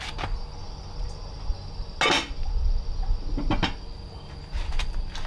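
Scattered knocks and clinks of objects being handled, the loudest a little over two seconds in, over a faint steady high tone.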